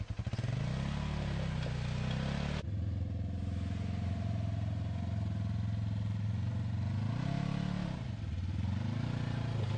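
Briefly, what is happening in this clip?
Side-by-side UTV engine revving up and down again and again as it works over a log.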